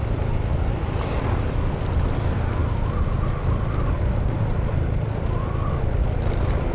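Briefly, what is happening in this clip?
Honda Vario 150 scooter ridden at a steady pace: its single-cylinder engine runs evenly under a steady rumble of wind and road noise.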